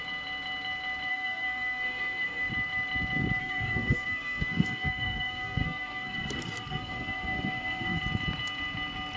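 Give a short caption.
Level-crossing bells of a Dutch automatic half-barrier crossing ringing continuously in a rapid, steady pulse while the barriers are down, with a low uneven rumble underneath.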